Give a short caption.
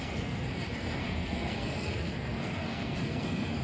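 Freight train cars rolling past close by: a loud, steady rumble of steel wheels on the rails.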